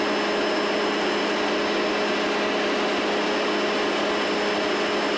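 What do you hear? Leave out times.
Helicopter cabin noise in steady cruising flight: an even rush of engine and rotor noise with a few steady tones running through it, unchanging in pitch and level.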